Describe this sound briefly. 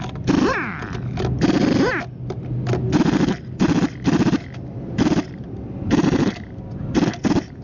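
Pneumatic impact wrench hammering on a heavy truck's wheel nuts to loosen them. It rattles in many short bursts, stopping and starting again.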